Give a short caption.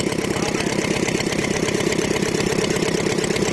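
Kubota four-cylinder diesel engine, freshly fitted with new piston rings, running steadily on the bench with an even, rapid diesel beat.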